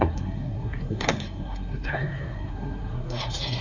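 A few light clicks and knocks from handling the bleach cup and the washing machine's dispenser, over a steady low hum.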